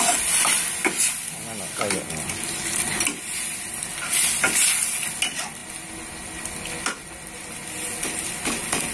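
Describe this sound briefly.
Squid and shrimp frying in a wok with a steady sizzle, while a spatula scrapes and knocks against the pan as the food is stirred, in many short sharp clicks.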